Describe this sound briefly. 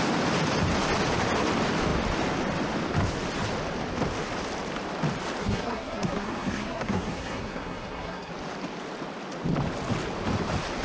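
River rapids rushing around a canoe, with frequent short splashes and knocks.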